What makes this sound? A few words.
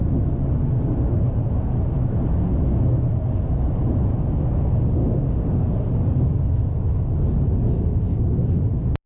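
rumble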